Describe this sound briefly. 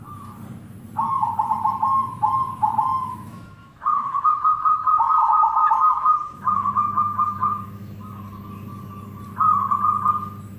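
Zebra dove (perkutut) cooing: four phrases of quick, rolling coo notes with short pauses between them.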